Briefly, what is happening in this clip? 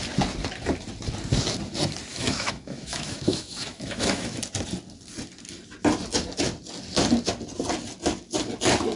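Thin packing wrap and cardboard box being handled while a couch cushion is unpacked: irregular rustling and crinkling with scrapes and a few louder knocks.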